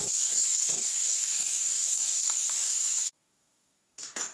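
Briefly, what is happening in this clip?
Pork chops frying in a pan of hot oil: a steady sizzling hiss with occasional short pops.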